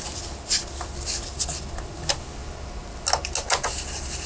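Hand screwdriver driving a screw into the metal RAID controller housing of a rack server: faint scraping and ticks, with a quick run of sharp clicks about three and a half seconds in.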